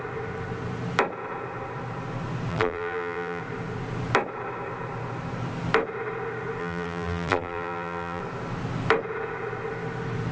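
Metronome beating slowly for a minute of silence: single sharp ticks evenly spaced about every one and a half seconds, over a steady low hum.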